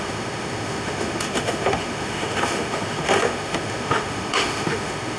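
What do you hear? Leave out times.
Scattered light plastic clicks and knocks as the clear dust cup and filter of a Bissell Lift-Off Revolution Pet bagless upright vacuum are handled and taken apart.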